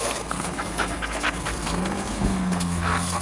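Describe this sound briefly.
Dogs panting.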